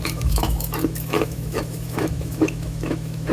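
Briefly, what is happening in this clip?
Close-miked crunching of bar chalk being bitten and chewed: many sharp crisp snaps and crackles in quick irregular succession, over a steady low hum.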